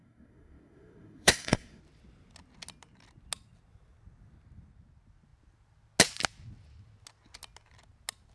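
Kral Puncher Breaker .22 PCP air rifle fired twice, about five seconds apart. Each shot is a sharp crack followed about a quarter second later by a second crack. Between the shots come lighter metallic clicks as the action is cycled to chamber the next pellet.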